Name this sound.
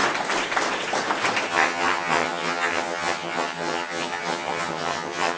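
audience applause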